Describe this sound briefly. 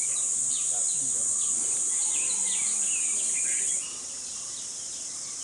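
Insects droning steadily at a high pitch.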